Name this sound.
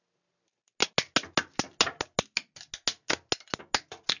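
tapping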